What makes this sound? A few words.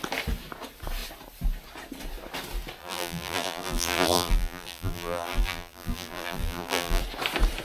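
footsteps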